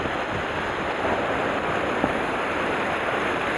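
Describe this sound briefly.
Sea surf washing against shoreline rocks under steady wind noise on the microphone, with a few soft low buffets.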